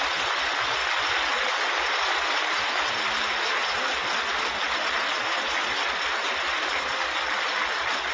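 An audience applauding steadily: a dense, even patter of many hands clapping after a line of a speech.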